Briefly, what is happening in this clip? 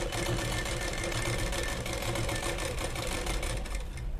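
Household sewing machine running steadily as it stitches a seam through blouse fabric.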